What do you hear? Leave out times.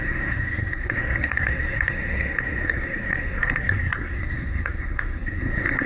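Honda TRX400EX sport quad's single-cylinder four-stroke engine running under way through snow, its pitch rising and falling with the throttle, heard through a helmet-mounted camera.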